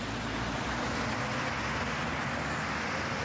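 A car driving through a flooded street, its tyres throwing up a steady hiss of spray.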